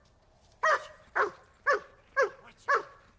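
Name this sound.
dog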